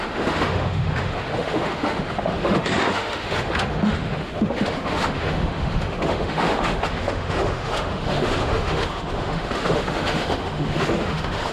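Water slapping against a small skiff's hull and the bridge pilings, with wind on the microphone. Scattered clicks and knocks come from handling the fishing tackle and the bucket of crab bait.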